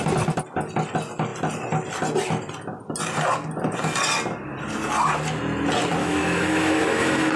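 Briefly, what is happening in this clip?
A steel spoon stirring and scraping thick besan batter in an aluminium pot, with repeated clinks and scrapes of metal on metal. Hot oil is being worked into the batter a little at a time.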